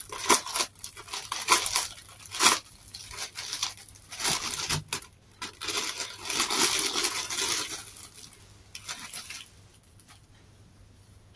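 A clear plastic packaging bag being torn open and crinkled as a folded piece of fabric is pulled out of it, in irregular bursts that stop about nine and a half seconds in.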